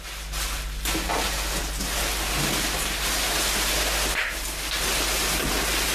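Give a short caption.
Bubble wrap rustling and crinkling as it is pulled and bunched off a large cardboard box, with scattered clicks and knocks from the box.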